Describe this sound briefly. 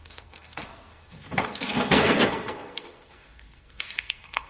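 Foil grease sachet crinkling and tearing as it is opened and squeezed out to pack a CV axle boot.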